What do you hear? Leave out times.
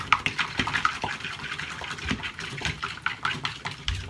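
Thick cold process soap batter being stirred by hand in a plastic pitcher.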